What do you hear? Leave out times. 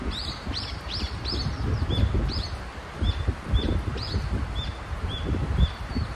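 Small birds chirping in quick, repeated high calls over a low rumbling noise.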